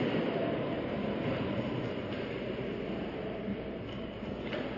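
Ice-rink ambience during a youth hockey game: a steady rushing noise that fades gradually, with a few faint knocks of sticks or pucks on the ice.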